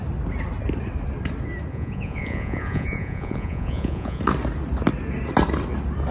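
Tennis rally starting: a few sharp pocks of racquet strings hitting the ball and the ball bouncing on the hard court, beginning about two-thirds of the way in, with the loudest pock near the end. Before that a bird chirps briefly over the outdoor background.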